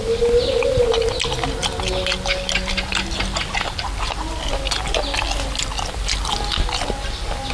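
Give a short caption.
Close-up chewing of grilled apple snail meat and raw greens, with many short wet mouth clicks and smacks.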